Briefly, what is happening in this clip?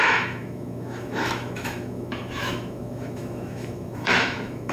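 Kitchen knife chopping strawberries on a plastic cutting board.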